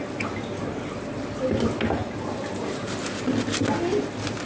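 A paper tissue crumpling and rustling in the hands with small clicks of parts on the workbench, in two short bursts about two seconds apart, as fan parts are wiped clean.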